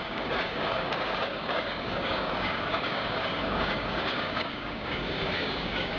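Plastic crates of glass bottles rolling down a long roller conveyor chute: a steady rattling rumble with many small clicks from the rollers and the bottles in the crates.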